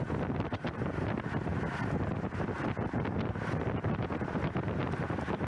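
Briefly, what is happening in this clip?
Steady wind rushing over a bicycle-mounted camera's microphone while riding in a road-cycling pack at about 27 mph.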